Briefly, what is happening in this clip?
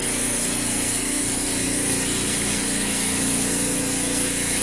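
Refrigeration unit running: a steady machine hum with a constant hiss over it, unchanging throughout.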